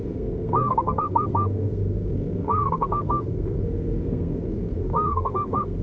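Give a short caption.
Zebra dove cooing.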